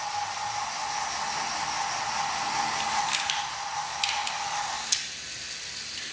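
A small electric motor running with a steady whine, cutting off about five seconds in, with a few light clicks.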